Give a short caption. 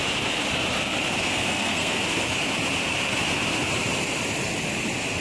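Stream water rushing and splashing over boulders in small rapids.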